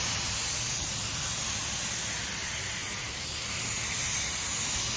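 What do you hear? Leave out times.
Compressed-air paint spray gun spraying, a steady hiss of air and atomised paint.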